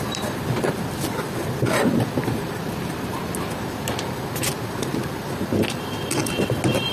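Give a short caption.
Light, irregular clicks and taps of small plastic parts being handled as yellow plastic gear motors and their mounting tabs are fitted to a robot chassis plate.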